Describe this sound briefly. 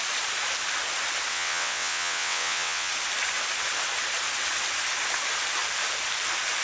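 Small waterfall pouring into a still cove: a steady, unbroken rushing hiss of falling water.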